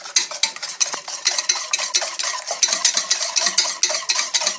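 Wire whisk beating eggs and sugar in an enamel pot: a rapid, steady run of clicking strokes as the wires hit the pot's sides and bottom.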